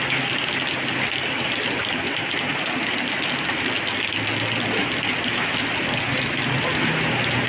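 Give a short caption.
Heavy rain falling on a wet asphalt road: a dense, steady hiss full of close, fine drop impacts.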